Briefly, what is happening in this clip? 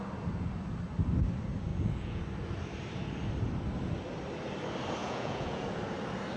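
Jet engines of a Boeing 737-800 (CFM56-7B turbofans) running steadily at low thrust as the airliner rolls along the runway.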